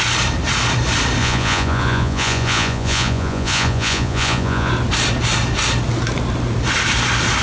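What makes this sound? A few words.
blowing through straw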